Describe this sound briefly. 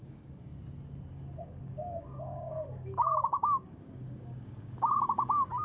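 Zebra dove (perkutut) cooing.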